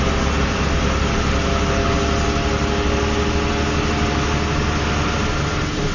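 Inside a Jelcz M121M city bus under way: its diesel engine and drivetrain give a steady low rumble with a steady multi-tone whine over it. The low rumble lessens slightly near the end.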